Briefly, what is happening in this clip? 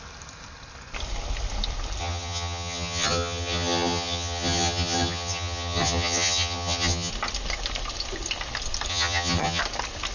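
Taş kadayıf, stuffed semolina pancakes, deep-frying in hot oil in a pan, sizzling and crackling.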